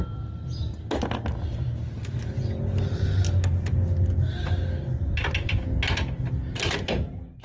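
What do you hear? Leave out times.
Sharp metallic clinks and knocks of hand tools and steel suspension hardware being handled and worked, in a few separate strikes and a quicker cluster later on, over a steady low hum.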